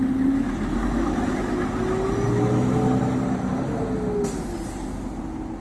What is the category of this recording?
Sound effects > Vehicles